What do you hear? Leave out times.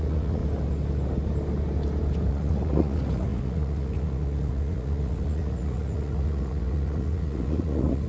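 Car driving along: a steady low engine and road rumble.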